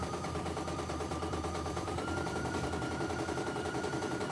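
CNY E900 computerized embroidery machine stitching a design: a rapid, steady needle clatter over a motor whine that drops slightly in pitch at the start and steps back up about two seconds in.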